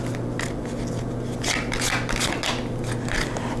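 Tarot cards being shuffled and handled: a run of quick, papery card flicks and snaps, busiest around the middle.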